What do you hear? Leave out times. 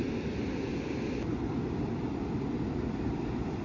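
Ocean surf breaking on a beach, with wind rumbling on the microphone.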